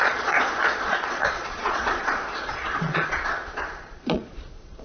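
Applause with separate hand claps clearly heard, dying away about three and a half seconds in, followed by a single sharp knock about four seconds in.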